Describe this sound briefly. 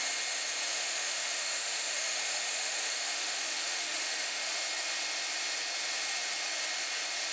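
Hand-held hair dryer on its hot setting running steadily, a loud rush of air with a steady high whine, blown into a computer power supply's fan grille.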